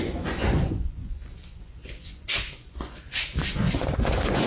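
Scattered light knocks, clicks and rustling from parts being handled, with a sharper knock about two and a half seconds in and busier rustling near the end.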